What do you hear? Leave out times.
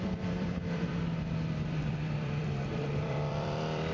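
Sport bike engine under way, its pitch rising and falling several times as the rider works the throttle through the curves, over a steady rush of wind and road noise.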